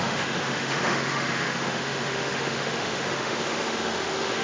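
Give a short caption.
JCB 3CX backhoe loader's diesel engine running steadily, with no breaker strikes.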